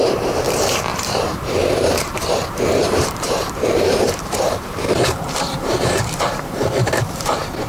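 Bushcraft knife carving a feather stick: a steady run of short shaving strokes, each pass of the blade peeling a thin curl off the wooden stick, about one stroke every half second to second.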